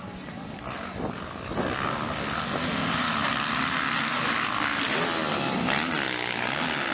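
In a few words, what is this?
motorcycle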